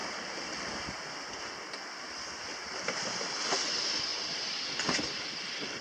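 Steady rush of sea water and wind as a sailing yacht moves through open-sea waves, with a couple of brief sharper splashes near the middle.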